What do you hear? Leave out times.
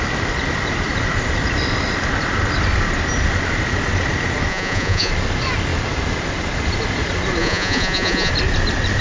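Frogs calling in a steady, unbroken high trill, over a low rumble of wind and water.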